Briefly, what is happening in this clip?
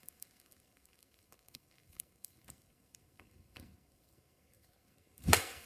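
Hands kneading, pressing and stretching a large mass of fluffy slime mixed with beads, giving a dense run of small crackles and pops.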